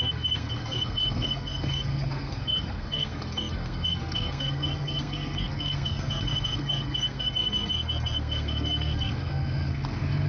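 Parking-sensor (parktronic) buzzer beeping in short high beeps while the car reverses: the beeps are spaced out at first, then come faster and closer together, which signals an obstacle getting nearer, and cut off a couple of seconds before the end. Underneath, the carburetted Audi 80 B3 engine idles steadily as it warms up.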